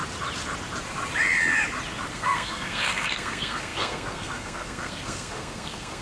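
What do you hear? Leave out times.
Birds calling outdoors: a scatter of short calls over a quiet background.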